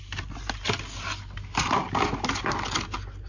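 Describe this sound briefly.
Clear plastic toy packaging handled and opened by hand: a plastic tray and a clear plastic bag crinkling, rustling and tearing.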